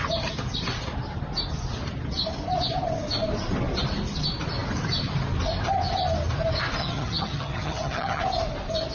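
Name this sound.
bird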